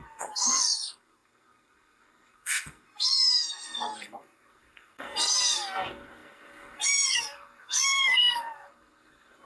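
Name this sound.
kitten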